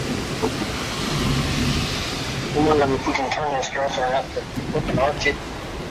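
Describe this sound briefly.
Heavy rain, a steady rushing hiss.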